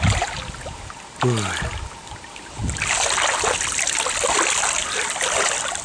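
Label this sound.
wind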